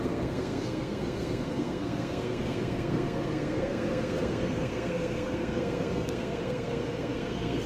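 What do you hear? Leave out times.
Seoul Subway Line 9 electric train running, with a steady rumble and a motor whine that slowly falls in pitch as the train slows on its approach to the next station.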